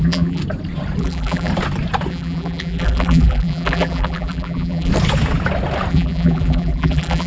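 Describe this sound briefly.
Steady wind and sea noise aboard an outrigger boat, with scattered light clicks and taps of utensils on plates as people eat.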